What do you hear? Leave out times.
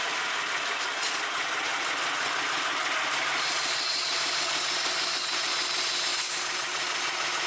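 A 1959 G&S Light Engineering diesel-mechanical miniature locomotive running into the platform with its coaches.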